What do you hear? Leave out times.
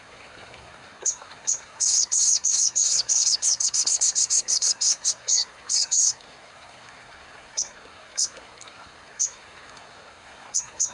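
Olive-backed sunbird (sogok ontong) chattering: sharp high-pitched chips.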